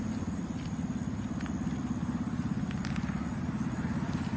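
Steady low rumble of road traffic, motorbikes and cars running along the street close by, with a few faint clicks.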